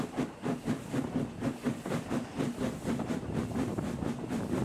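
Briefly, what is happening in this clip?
Steam locomotive running along the line.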